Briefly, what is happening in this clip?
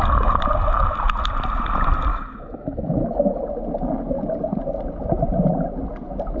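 Muffled underwater noise picked up by a camera below the surface. It is a steady rushing hiss whose tone changes abruptly several times.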